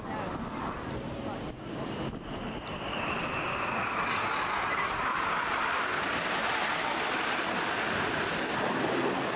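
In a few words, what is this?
jet aircraft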